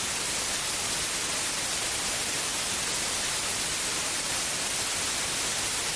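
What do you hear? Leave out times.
Steady white noise played as a sleep aid for a baby: an even, bright hiss that does not change.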